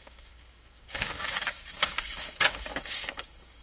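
Paper instruction sheets rustling as they are handled and opened out, in a few short spells, the first about a second in and more through the middle.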